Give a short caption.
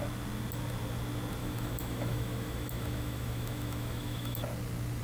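Steady low hum and a thin high whine from a desktop computer, with scattered light clicks from its mouse or keys as the images are scrolled and changed.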